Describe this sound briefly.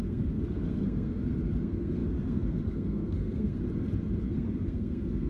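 Cabin noise of a Boeing 737 landing: a steady low rumble of engines and airflow.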